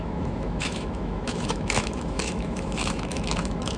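Something crunchy being chewed close to the microphone: irregular crisp crunches, louder around two and three seconds in.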